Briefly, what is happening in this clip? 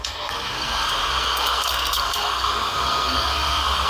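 Mini desk vacuum cleaner's small motor running with a steady whir.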